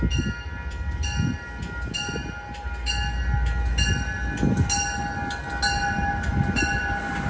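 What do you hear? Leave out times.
MBTA diesel commuter train departing: the locomotive's bell rings in a steady, even rhythm over a low engine rumble that grows louder as the train moves off.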